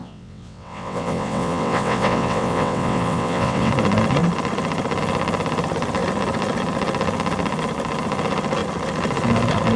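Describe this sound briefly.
Small power-bank-driven motor spinning a plastic water bottle, winding braided PE fishing line off a spinning reel onto it.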